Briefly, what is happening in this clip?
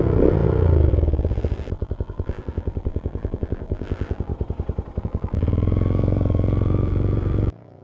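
Honda Grom's 125 cc single-cylinder engine under way, loud and revving up and down through the gears.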